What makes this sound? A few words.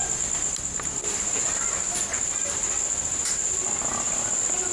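rooster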